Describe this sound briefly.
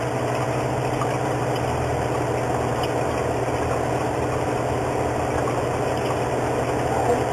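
Steady low machine hum with faint scattered ticks, unchanging throughout.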